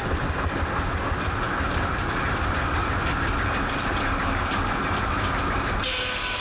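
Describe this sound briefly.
Rumely OilPull tractor engine running a sawmill, with a steady, even exhaust beat.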